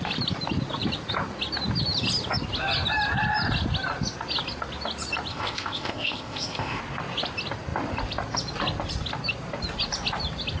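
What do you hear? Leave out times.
Newly hatched chicken chicks peeping constantly in short high chirps, while a hen clucks now and then, with soft low knocks of beaks pecking at the feed plate.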